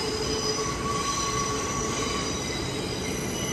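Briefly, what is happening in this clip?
R142 subway train running along a sharply curved station track, its wheels squealing against the rails in several high pitches that shift and overlap, over a steady rumble of wheels.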